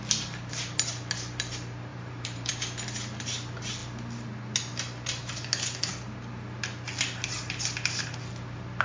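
Hand ratchet clicking in short, irregular runs, with light metal clinks of the socket on the bolt heads, as 12 mm bolts are run into a billet aluminium thrust-setting tool on a Duramax engine block.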